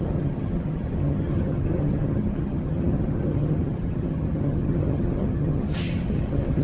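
Bus engine idling steadily, heard from inside the cabin, with a short sharp hiss of air about six seconds in.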